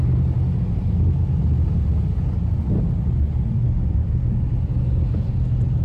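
A car being driven, heard from inside the cabin: a loud, steady low rumble of road and engine noise.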